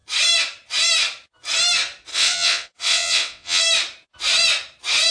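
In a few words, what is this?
cockatoo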